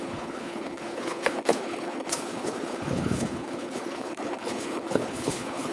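Cardboard packaging being handled: light clicks, taps and scrapes as the white box insert and tray are lifted and shifted, with a short rustle midway. A steady low hum runs underneath.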